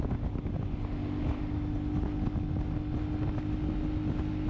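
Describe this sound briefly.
Motorcycle engine running at steady cruising speed on the road, with wind buffeting the microphone.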